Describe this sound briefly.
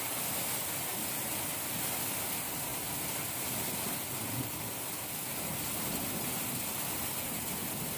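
Heavy rain mixed with hail pelting down in a thunderstorm: a dense, steady, really noisy rush with no break, swelling slightly now and then.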